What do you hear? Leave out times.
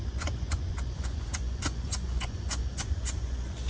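Fire-roasted eggshells being cracked and peeled by hand.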